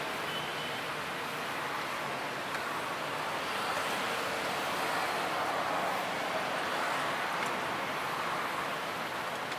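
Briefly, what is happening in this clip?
Steady street traffic noise.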